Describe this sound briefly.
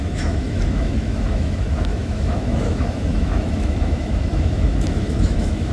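Autorack freight cars of a Norfolk Southern manifest train rolling past close by: a steady low rumble of steel wheels on rail, with scattered clicks and knocks from the wheels and car connections.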